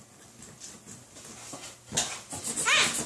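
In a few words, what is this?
child voice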